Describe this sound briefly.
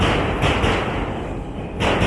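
An electric passenger train's wheels clattering over the track as it passes alongside the platform, over a steady low rumble.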